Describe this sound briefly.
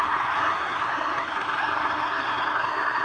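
Diesel engine sound from the DCC sound decoder in a Heljan OO-gauge Class 16 model locomotive (Legomanbiffo's Class 15/16 sound file), played through a small bass-enhanced speaker, with the model's running noise on the track. It grows louder as the locomotive approaches.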